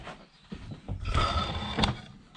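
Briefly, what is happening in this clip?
Hand tools and a plastic tool case being handled: a run of sharp clicks and knocks.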